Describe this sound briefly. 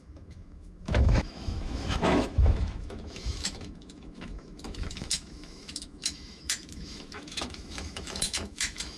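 Hands working clear braided PVC hose and plastic fittings around a washdown pump: rustling and knocking handling noise with scattered clicks.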